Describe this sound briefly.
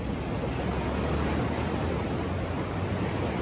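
Small ocean surf breaking and washing up a sandy beach.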